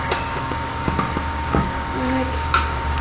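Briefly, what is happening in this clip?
Scattered light clicks and taps of small objects being handled, about six at uneven intervals, over a steady electrical hum.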